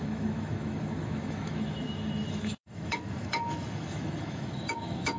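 A hammer tapping a car's rear brake drum, about six sharp metallic clinks, each with a short ring, while the drum is being freed from the hub. Before the taps there is a steady low hum of background noise that cuts out abruptly about two and a half seconds in.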